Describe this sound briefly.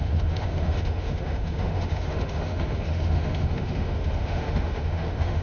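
Steady low rumble of a car heard from inside its cabin, with the engine running and rain on a wet road outside.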